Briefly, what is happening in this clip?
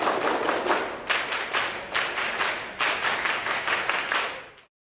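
A large group of Pramuka scouts clapping in unison to a scout clap routine (tepuk): runs of quick, sharp claps broken by short pauses.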